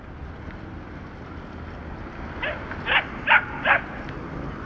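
A dog barking four times in quick succession, about halfway through, over a steady low rumble of wind and traffic.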